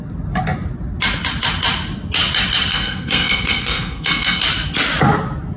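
A butcher's knife blade clinking in quick runs of four or five sharp metallic clicks, each with a short ring.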